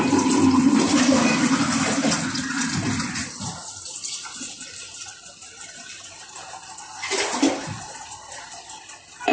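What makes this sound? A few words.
water tap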